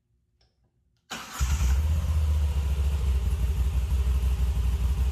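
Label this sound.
motorcycle engine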